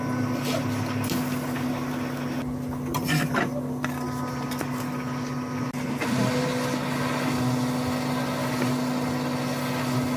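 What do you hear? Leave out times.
A steady low electrical hum.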